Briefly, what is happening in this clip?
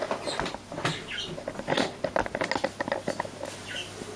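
Irregular rustling and clicking from a handheld camera being moved about.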